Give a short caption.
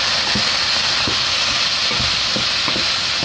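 Zucchini sautéing over high heat in a frying pan: a steady sizzle.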